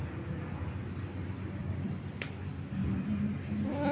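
A steady low hum, a single sharp click about halfway through, then a kitten's meow that starts near the end, rising and falling in pitch.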